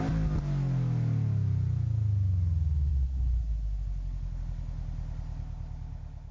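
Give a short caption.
2008 Subaru Impreza WRX's turbocharged flat-four running through an SPT aftermarket exhaust, heard at the tailpipes: idling.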